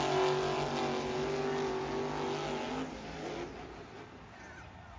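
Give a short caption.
Monster truck engines, supercharged big-block V8s, revving and running loud, the pitch rising and falling as the trucks accelerate and back off across the dirt.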